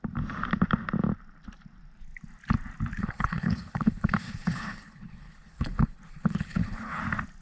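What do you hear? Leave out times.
Handling noise in a kayak: the rod, reel and jacket knock and rub close to the camera in irregular clicks and scrapes, with some water gurgling against the hull.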